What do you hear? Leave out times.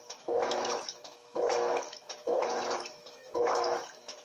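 Electrolux Turbo Economia 12 kg (LTE 12) top-loading washing machine agitating a load of microfiber blankets in deep water.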